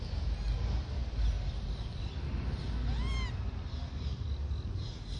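A rhesus macaque gives one short coo call about halfway through, rising and then falling in pitch, over a steady low rumble.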